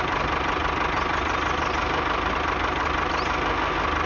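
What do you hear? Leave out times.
Tractor engine running steadily at low speed, an even low rumble with a faint steady whine.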